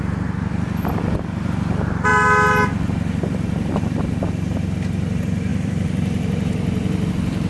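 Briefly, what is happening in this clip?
Motorcycle engine running in traffic.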